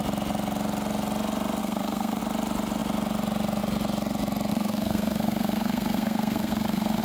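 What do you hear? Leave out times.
Bolens 1050 garden tractor's 10 hp engine running steadily at an even speed.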